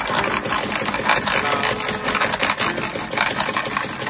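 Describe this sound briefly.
Märklin 4122 vertical toy steam engine running, with its belt-driven line shafting and a toy punch press model making a fast, steady mechanical clatter.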